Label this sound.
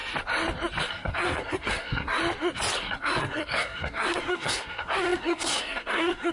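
runner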